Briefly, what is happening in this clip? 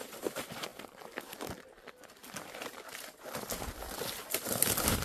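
Dry twigs and leaves crackling and rustling against a person pushing through dry desert scrub.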